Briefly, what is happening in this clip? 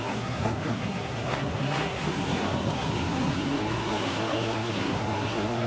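Monster truck engines running and revving, rising and falling in pitch as the trucks drive.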